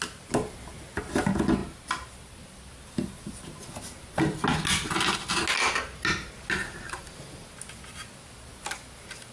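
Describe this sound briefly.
Hands working a black metal avionics case and its top cover: scattered sharp clicks, taps and short metallic scrapes.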